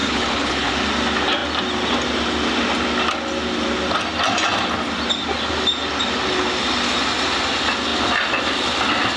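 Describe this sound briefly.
Two hydraulic excavators, a Kobelco and a Hitachi, running steadily, their diesel engines and hydraulics working as the buckets dig into a soil pile, with scraping, crunching and occasional sharp cracks.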